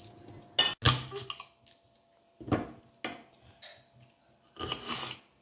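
Kitchen knife cutting leek stalks on a hard cutting board: a few separate crisp cuts and knocks of the blade on the board, the first and loudest about a second in. A silicone spatula scraping in a steel pot may account for the earliest knock.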